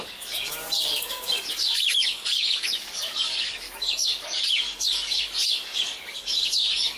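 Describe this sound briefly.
Farmyard ambience: chickens clucking now and then over a constant chatter of high-pitched chirping.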